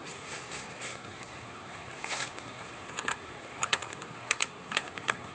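Long-haired hamster gnawing at its cage bedding: faint, irregular crisp clicks, a dozen or so scattered through the stretch, over near silence.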